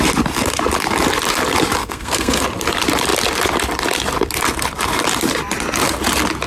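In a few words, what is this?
snack packaging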